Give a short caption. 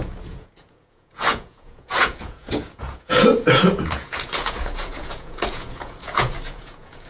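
Plastic shrink-wrap crinkling and a cardboard Bowman's Best baseball card box being torn open and handled, in scattered short rustles, taps and clicks.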